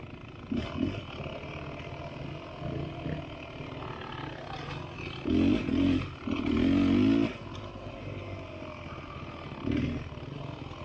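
Dirt bike engine running at low speed on a rough trail, with several bursts of throttle, the loudest about five to seven seconds in.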